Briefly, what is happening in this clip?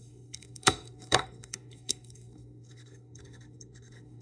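Mr. Sketch felt-tip markers scratching in short strokes on paper.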